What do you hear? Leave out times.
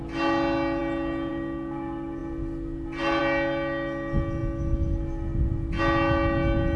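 Church bells tolling.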